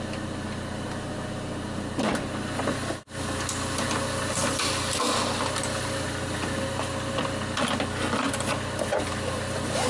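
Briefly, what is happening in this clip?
A seat belt is pulled out and buckled around a plastic pet carrier on a car seat, with scattered clicks, knocks and rustles over a steady low hum.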